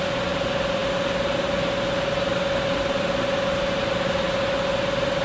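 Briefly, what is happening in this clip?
Steady machinery hum: an even rush of noise with one constant mid-pitched tone and a weaker low hum beneath, unchanging throughout.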